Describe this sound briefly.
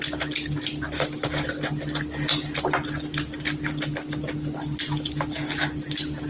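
Close-miked chewing and eating of chicken and biryani rice: irregular wet clicks and crackles, coming thick in clusters, with no words, over a faint steady hum.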